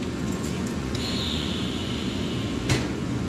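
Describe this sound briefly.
Glass threads cracking and pinging as they cool on stainless steel, heard as short spells of rapid ticking and tinkling several times, over a steady low roar.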